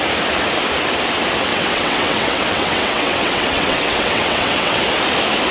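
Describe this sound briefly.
Small waterfall, water spilling in many thin streams over limestone rock: a steady rush of falling and splashing water.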